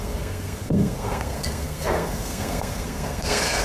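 A quiet room with one soft knock about a second in, an earthenware teapot being set down on the table, then a few faint clicks.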